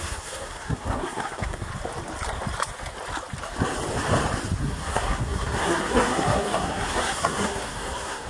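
Dip wash in a concrete cattle dip tank splashing and sloshing as cattle swim through it. Wind buffets the microphone, adding an uneven low rumble.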